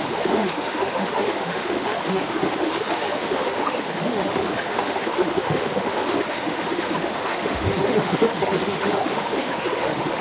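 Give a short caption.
Shallow river water babbling and trickling around rocks, with light splashing from people bathing in it.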